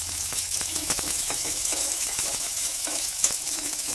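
Cut green chillies and onions frying in hot oil in a metal kadai, sizzling steadily, with a metal spoon scraping and clicking against the pan as they are stirred.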